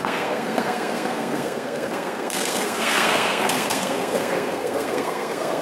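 Indistinct voices echoing in a large ice rink, with skate blades hissing across the ice about two and a half seconds in.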